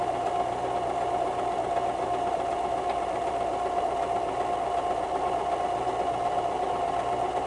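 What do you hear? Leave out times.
White 1735 sewing machine running at an even, constant speed, sewing a wide double overlock stitch along a folded hem in knit fabric.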